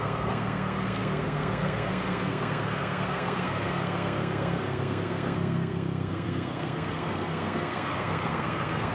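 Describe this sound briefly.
Continuous road traffic noise from passing motor vehicles.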